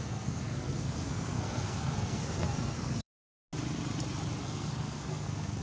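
Steady rushing outdoor noise with a heavy low rumble, broken by about half a second of total silence a little before the middle.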